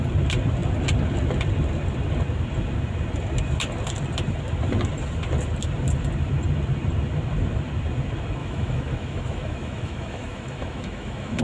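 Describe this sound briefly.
Road noise inside a moving car's cabin: a steady low rumble of engine and tyres, with a few short sharp knocks and clicks scattered through it on the rough road.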